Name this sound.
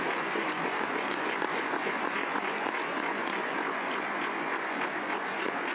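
crowd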